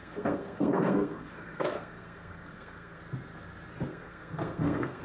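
Several separate clanks and knocks of hard, metallic objects being handled, the loudest about a second in and a sharp clack just before two seconds. The engine is not yet running.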